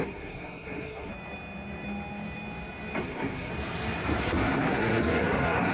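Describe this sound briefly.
Randen (Keifuku Electric Railroad) tram cars running past on the track, in several separate passes.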